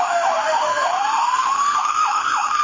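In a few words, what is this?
fire truck siren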